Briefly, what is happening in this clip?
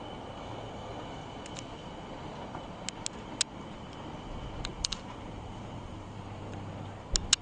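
A 1992 stock London Underground Central Line train pulling out of the station.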